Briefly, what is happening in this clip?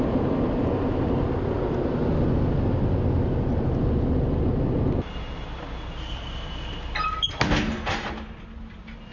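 Semi-truck diesel engine idling steadily.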